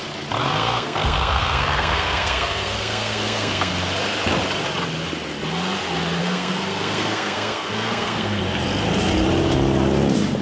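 Off-road 4x4 engine revving hard under load as the vehicle climbs a steep muddy slope, its pitch rising and falling again and again, loudest near the end.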